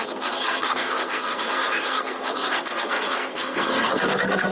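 A quill pen nib scratching across paper in a quick run of short strokes. A low sustained tone joins near the end.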